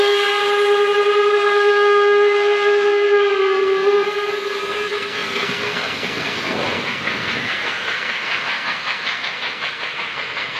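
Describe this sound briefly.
ČSD class 475.1 steam locomotive sounding its whistle over a loud hiss of escaping steam.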